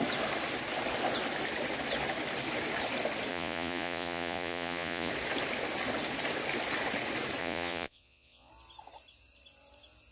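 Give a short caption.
Steady flow of water in a shallow, stony stream.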